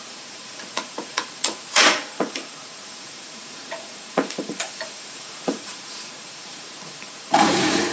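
Front-loading washing machine starting a 60-degree wash: scattered soft clicks and one loud sharp click about one and a half seconds in, then a steady hum starts near the end as the machine begins running.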